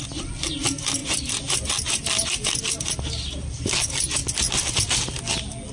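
Raw jackfruit being sawn through on a boti, the fixed curved floor blade: a rapid run of crisp crunching, scraping strokes as the spiny green rind and fibrous flesh split. The strokes come in two spells, the second starting about three and a half seconds in.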